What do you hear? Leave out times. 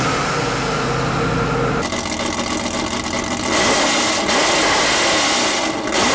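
Turbocharged Chevrolet LS V8 race engines running on a test stand, several in turn, each revving up and settling back, with abrupt changes from one engine to the next.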